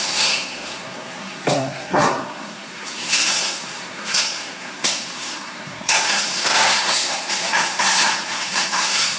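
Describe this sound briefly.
Spoons clinking against ceramic plates, many short sharp clinks scattered all through.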